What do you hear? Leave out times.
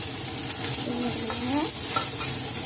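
Red and green chilies, petai beans and spice paste sizzling in hot oil in a wok while being stir-fried with a spatula: a steady frying hiss with the stirring over it.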